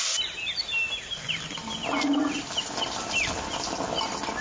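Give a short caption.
Home cooking sounds: utensils clicking and clinking against a wooden chopping board, bowls and pans, with food sizzling as it fries in a pan.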